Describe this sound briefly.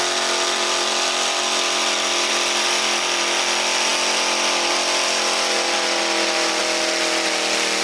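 Supercharged engine of a modified four-wheel-drive pulling truck held at high revs under load through a pull, running hard and steady with little change in pitch.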